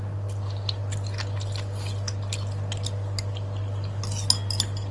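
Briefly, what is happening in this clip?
Metal spoon clinking and scraping against a ceramic bowl while the last of a bowl of rice porridge is eaten.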